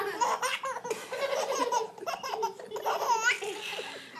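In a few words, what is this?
baby laughter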